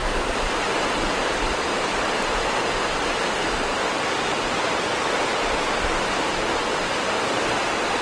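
Steady rush of the river's falling water, with wind buffeting the microphone in low rumbles. It fades out near the end.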